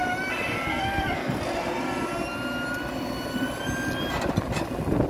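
JCB backhoe loader running under load as it digs and lifts earth: a steady diesel engine rumble with a high whine that dips in pitch about half a second in and then holds steady. A few knocks and clatters come near the end.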